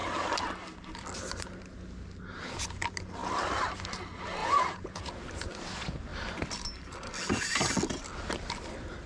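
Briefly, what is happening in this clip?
Irregular scrapes, rustles and sharp clicks of handling noise as an angler works a landing net and rod to bring in a hooked fish.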